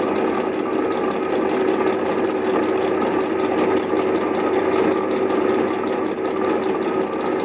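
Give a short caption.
Hendey 14x6 metal lathe running steadily under a boring cut, a boring bar cutting inside the spinning metal workpiece. The sound is a constant pitched tone from the lathe's drive with a wavering higher tone above it.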